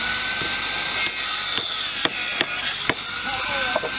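Construction-site ambience with an electric circular saw running, a steady high whine, and several sharp knocks of wood pieces being handled.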